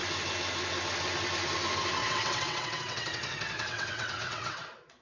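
Graco Ultra 395 PC Pro airless paint sprayer's motor and piston pump running, pumping water, then slowing with a falling whine and stopping about four and a half seconds in. The repaired pump is building pressure without trouble.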